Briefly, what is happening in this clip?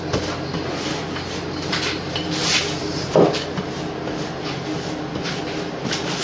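Wooden rolling pin rolling out a sheet of yeast dough on a floured worktop.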